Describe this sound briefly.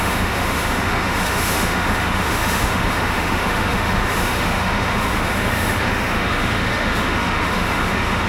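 Tractor engine running steadily at one constant speed: a low, even hum with a thin steady whine over it.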